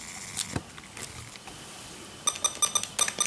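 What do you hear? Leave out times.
Keys pressed on the Canon X-07 handheld computer's keyboard.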